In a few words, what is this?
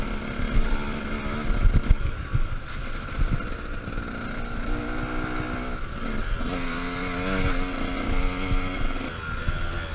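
motorcycle engine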